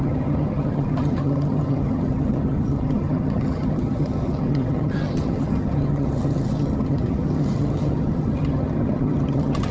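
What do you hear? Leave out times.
Steady engine hum and road noise heard from inside a moving car, with a few brief ticks.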